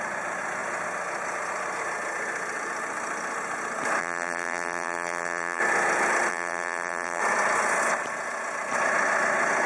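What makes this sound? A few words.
forklift engine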